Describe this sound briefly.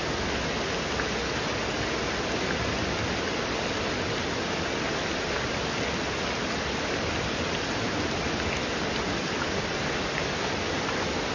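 Heavy rain falling steadily on leaves and wet paving, with runoff pouring off a roof edge.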